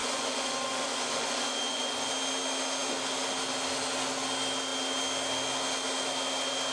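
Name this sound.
CNC router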